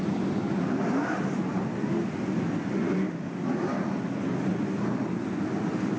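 A field of winged sprint cars' V8 engines running together as the cars circle the dirt oval, loud and steady.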